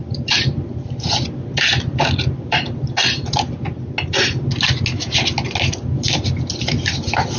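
Paper banknotes being handled and flicked through by hand: faint, irregular crisp rustles, coming thicker in the second half as the bills are counted.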